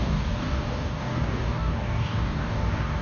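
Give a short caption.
Road traffic: motor vehicles driving past, a steady rush of tyre and engine noise with a low engine rumble that swells as vehicles go by.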